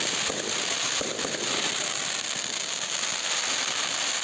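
Aerial fireworks going off: several sharp bangs in the first second and a half, then a continuous dense hiss.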